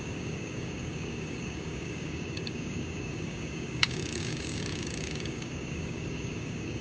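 A fishing reel: a sharp click, then about a second and a half of rapid ratcheting clicks as the reel's clicker or drag runs. A steady low rumble sits underneath.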